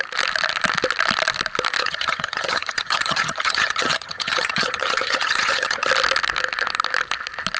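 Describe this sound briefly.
Heavy typhoon rain and gusting wind hitting the camera's microphone.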